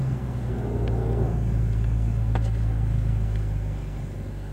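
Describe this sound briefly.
Audi R8 with an Armytrix F1 exhaust heard from inside the cabin.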